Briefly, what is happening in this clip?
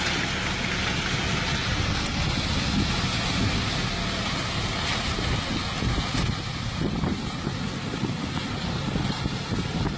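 Self-loading concrete mixer's diesel engine running steadily.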